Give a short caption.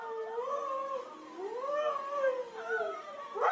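Husky howling: several long, wavering howls that rise and fall in pitch.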